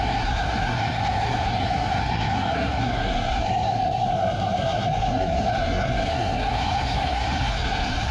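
FPV quadcopter's brushless motors and 4-inch props whining steadily, the pitch dipping briefly twice, about three and five and a half seconds in, over a low rumble.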